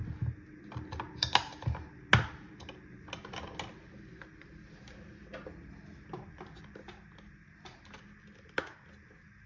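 Hard plastic clicks and knocks from handling a Dirt Devil Scorpion handheld vacuum on a wooden desk, with the loudest knocks in the first few seconds, then scattered light taps and one sharper tick near the end.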